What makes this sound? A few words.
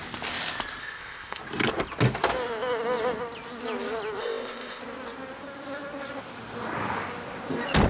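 car boot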